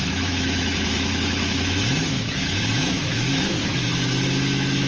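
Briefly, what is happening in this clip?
1960 Chevrolet 283 small-block V8 with a two-barrel carburetor, running on a run stand through bare exhaust manifolds.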